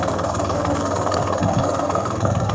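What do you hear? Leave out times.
Steady tractor-engine running sound, even and unchanging, with a few faint clicks over it.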